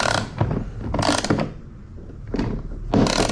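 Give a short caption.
Ratchet wrench clicking in repeated short runs, with pauses between, as bolts on a jet ski's panel are turned by hand.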